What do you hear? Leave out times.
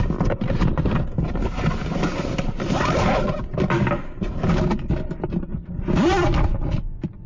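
Stiff waterproof fabric of a Yeti Panga dry duffel bag scraping and rubbing right against the microphone as the bag is handled.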